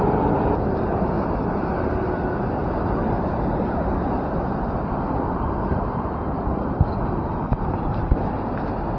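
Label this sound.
road traffic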